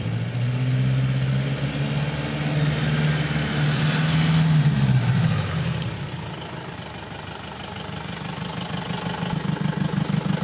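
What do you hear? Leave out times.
Tata LPT 407 light truck's four-cylinder diesel engine running.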